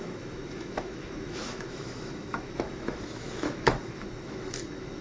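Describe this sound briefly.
Cardboard phone box handled as its printed outer sleeve is slid off: a few light taps, clicks and rubs.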